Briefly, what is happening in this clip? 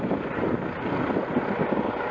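Airbus Helicopters EC155B1 helicopter, its twin turboshaft engines and rotors running steadily as it approaches and hovers low to land. The noise is loud and continuous and swells a couple of times.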